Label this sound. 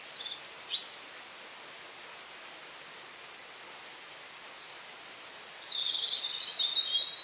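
songbird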